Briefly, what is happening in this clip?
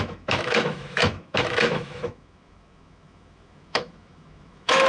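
Canon TS3130 inkjet printer printing a page: clicks and a short whir as it starts.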